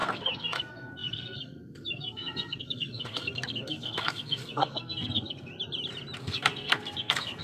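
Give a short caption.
Young chicks peeping on and on in a high, rapid chorus, with a hen's lower clucking calls now and then and many sharp taps scattered throughout as the birds peck at a plastic and mesh feeder.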